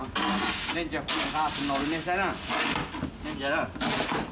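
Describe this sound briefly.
A man talking.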